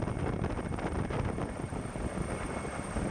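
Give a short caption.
Steady, loud engine and airflow noise heard from aboard a Coast Guard aircraft in flight, with a thin steady high whine on top.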